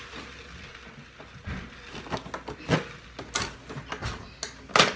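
Hands opening a microphone's retail box: a series of clicks and knocks from the packaging, the loudest about three seconds in and another just before the end.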